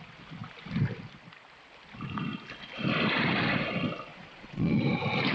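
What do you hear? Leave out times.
Small sea waves washing in over shoreline rocks, each a rush of water that swells and ebbs.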